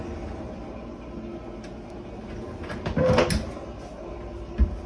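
Kitchen doors being handled. A metal oven door shuts with a clattering clunk and brief ringing about halfway through. Near the end there are two short low knocks as a wall cupboard door is opened.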